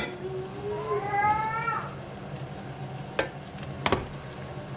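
Pot handled on a glass induction hob. A short squeal rises in pitch, then two sharp knocks come a little under a second apart as the pot is set down.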